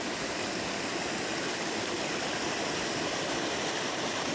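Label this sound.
river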